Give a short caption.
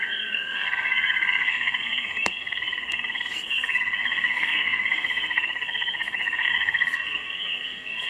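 Night-time spring chorus of frogs.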